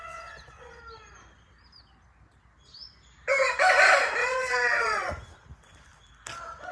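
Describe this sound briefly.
Aseel roosters crowing: five crows in turn, three loud and close and two fainter, each call falling in pitch as it trails off.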